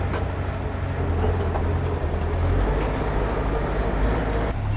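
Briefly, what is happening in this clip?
Bulldozer's diesel engine working, its low drone swelling and easing with the load.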